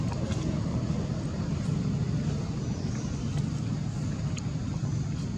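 Steady low rumbling background noise, with a few faint clicks.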